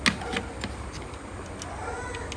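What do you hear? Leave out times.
Handling noises from a circuit board and an audio cable being put down and picked up on a cutting mat: a few light knocks and clicks.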